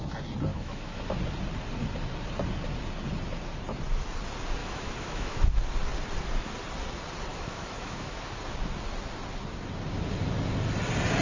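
Cyclone gale wind blowing hard on the microphone with rain, a dense rushing noise with low rumbling gusts. The rush swells near the end, where surf breaks over the shore.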